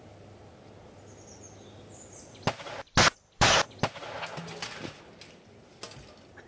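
Car airbag going off inside a microwave oven and blowing it apart: a sharp crack, then two very loud bangs in quick succession, followed by debris and metal panels clattering down for a couple of seconds, with a few more knocks after.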